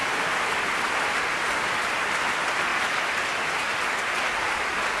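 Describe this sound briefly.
Audience in a concert hall applauding steadily.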